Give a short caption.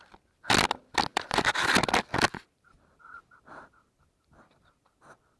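Puppies mouthing and chewing an action camera right on its microphone.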